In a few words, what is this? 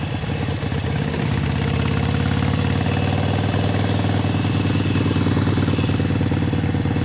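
motorcycle engine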